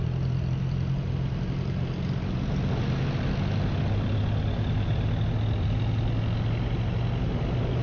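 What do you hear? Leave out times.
Motorcycle engine running with road and wind noise while riding.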